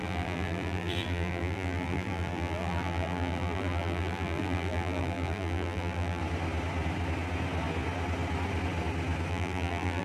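Fire engine's engine idling steadily: a low, even hum with a fast regular pulse. A brief sharp click about a second in.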